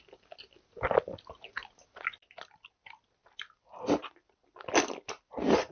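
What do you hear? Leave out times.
Close-miked chewing and biting of spicy tteokbokki (rice cakes and fish cake in sauce).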